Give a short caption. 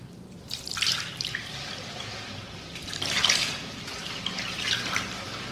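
Water scooped and poured from a plastic mug splashing and dripping into a ceramic washbasin in short bursts.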